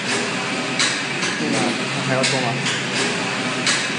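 Longxing computerized flat knitting machine running, its carriage sweeping back and forth across the needle beds with a steady mechanical whir and a sharp knock at each reversal about every second and a half. It is knitting waste yarn.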